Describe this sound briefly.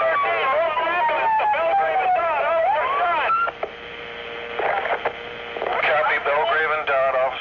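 Recorded police two-way radio traffic: garbled, unintelligible voices in short transmissions. A steady hum tone fills the pauses, and a thin whistle falls slowly in pitch behind the first transmission.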